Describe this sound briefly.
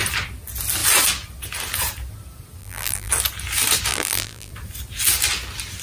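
Bible pages being leafed through by hand: a string of soft paper rustles and swishes, with a faint steady low hum underneath.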